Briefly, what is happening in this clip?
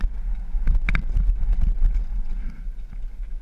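Mountain bike riding down a rocky dirt singletrack: steady wind buffeting on the helmet-mounted microphone, with frequent knocks and rattles as the bike runs over rocks and roots.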